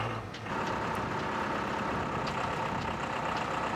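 Mercedes OM636 diesel engine, slow to start and helped by its glow plugs, catching about half a second in and then running steadily.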